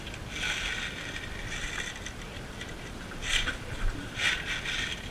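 Rustling and scraping of gear and straw being handled, in several short bursts.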